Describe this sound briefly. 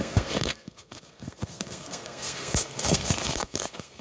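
Handling noise from the recording phone.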